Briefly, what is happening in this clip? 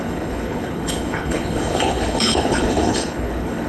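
Chopsticks and bowls clinking during a meal: faint scattered taps of utensils on ceramic.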